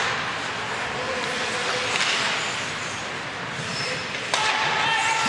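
Ice hockey game in play in an indoor rink: a steady, echoing wash of skating, stick and crowd noise, with one sharp crack about four seconds in, followed by voices calling out.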